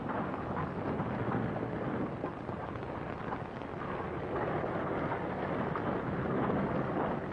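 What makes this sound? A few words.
gunshot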